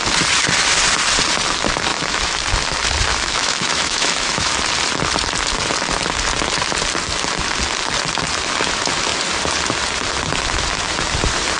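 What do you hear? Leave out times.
Rain falling, with many irregular sharp drop ticks close by over a steady hiss.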